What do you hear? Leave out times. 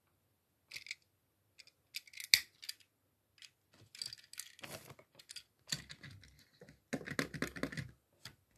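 Scattered clicks and taps of a small die-cast Tomica toy car, a Toyota Voxy, being turned over in the fingers and set down on a table.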